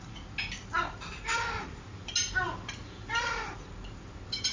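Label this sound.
gull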